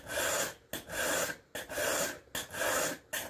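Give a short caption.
Kayuga single-bevel steel broadhead being draw-filed on a mill file.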